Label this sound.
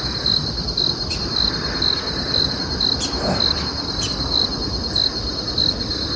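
insect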